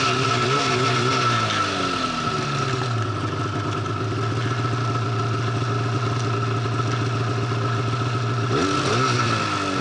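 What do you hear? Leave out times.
Arctic Cat snowmobile engine running under way in deep snow, revving up and easing back several times, with a steady high whine throughout.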